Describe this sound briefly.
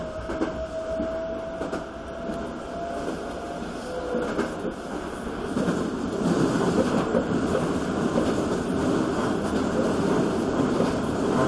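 Toei 5300 series electric train running at speed, heard from inside the cab: wheels rumbling and clacking over the rails.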